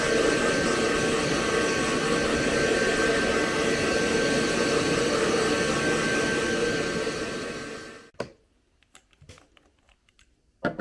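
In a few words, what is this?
hair dryer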